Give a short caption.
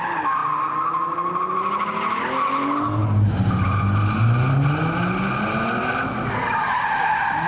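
A rear-wheel-drive sports car doing J-turns: the engine revs hard, rising through the gears, over long tyre squeals as the car is flung round and driven away. The squealing breaks off and starts again a few times across back-to-back runs.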